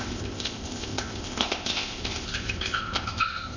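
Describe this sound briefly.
Metal butter scoop clinking and scraping against a metal container and a stainless steel pan as butter is scooped in, with a few short ringing metal tones. A faint frying hiss runs underneath.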